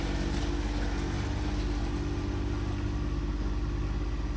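John Deere 1025R compact tractor's three-cylinder diesel running steadily as the tractor drags a rear grading blade across loose gravel.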